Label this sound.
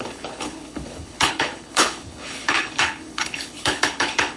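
utensil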